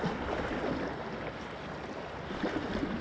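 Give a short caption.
Whitewater rushing around a kayak, with irregular paddle splashes and wind buffeting the camera microphone.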